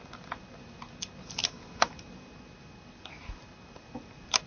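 Scattered sharp crackles of dry fallen leaves as wild turkeys walk and scratch through the leaf litter, irregular and unrhythmic, with the loudest crackle about four and a half seconds in.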